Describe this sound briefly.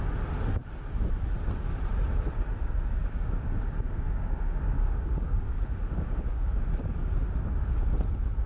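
Wind buffeting the microphone: a steady, loud, low rumbling rush that rises and falls in gusts.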